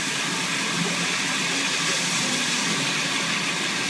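Steady hiss of steam escaping from Western Maryland steam locomotive No. 734.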